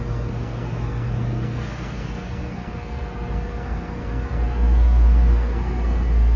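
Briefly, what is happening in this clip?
Steady mechanical hum with a faint steady tone and a low rumble.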